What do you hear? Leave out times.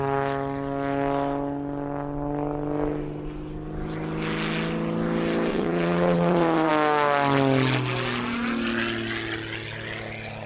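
Propeller engine of a Super Chipmunk aerobatic airplane in flight.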